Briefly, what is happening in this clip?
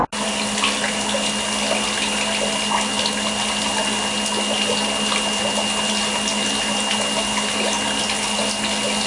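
Water running and bubbling in fish-hatchery tanks as a steady rush.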